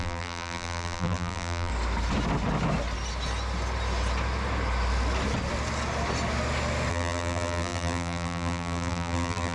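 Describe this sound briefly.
Caterpillar D7G crawler dozer's six-cylinder diesel engine running hard under load as the blade pushes rock, its pitch rising and falling as the load changes.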